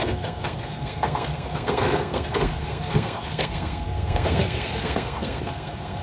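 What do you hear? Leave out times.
Fabric pieces being handled and smoothed on a cutting mat: soft rustling with scattered light ticks and taps.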